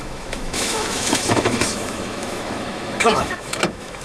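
Rushing noise inside a 4x4's cabin, with a few light clicks, then a sharp click near the end as the rear door's inside handle and latch are pulled.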